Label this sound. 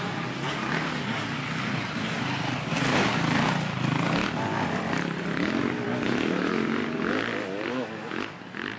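motorcycle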